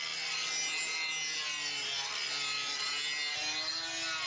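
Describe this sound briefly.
Electric angle grinder with a sanding disc grinding and polishing a steel knife blade forged from leaf spring, the motor's whine wavering in pitch as the disc is pressed onto the steel.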